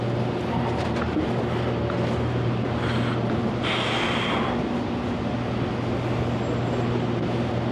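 Steady low mechanical hum of a building's air-conditioning system, with a short burst of hiss about three and a half seconds in.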